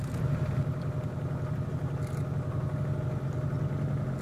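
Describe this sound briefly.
Engine idling steadily with a low, even hum.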